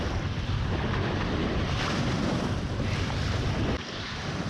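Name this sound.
waves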